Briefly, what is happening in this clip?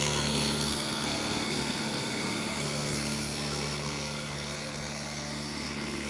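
Mahindra 575 tractor's turbocharged four-cylinder diesel engine running steadily under load, pulling a spring-tine tiller through the soil.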